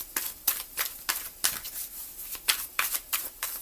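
A deck of tarot cards being shuffled by hand: a run of short card slaps and flicks, uneven, about three a second.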